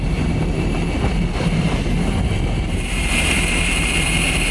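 Low wind and boat rumble at sea. About two and a half seconds in, a big fishing reel starts winding in line with a steady high whine.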